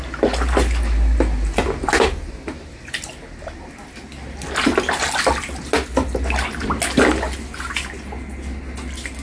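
Geese splashing and dabbling in a tub of water: irregular splashes and drips, over a low steady rumble.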